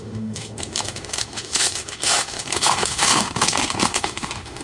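Foil wrapper of a Bowman Chrome baseball card pack crinkling and tearing as it is opened by hand, a run of irregular crackles loudest in the middle.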